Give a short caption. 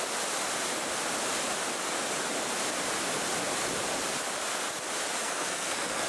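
Muddy river in full flood, its water rushing and churning against a wall in a loud, steady wash of noise.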